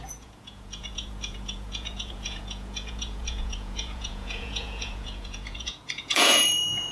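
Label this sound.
spray can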